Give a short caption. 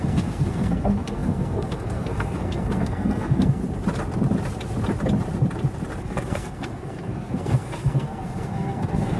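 Land Rover Freelander engine running and driving, heard from inside the car.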